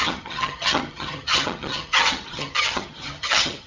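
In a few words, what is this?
hand plane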